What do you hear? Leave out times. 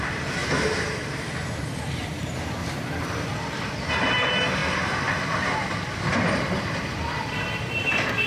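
A hydraulic excavator's diesel engine runs steadily as it demolishes a shop building.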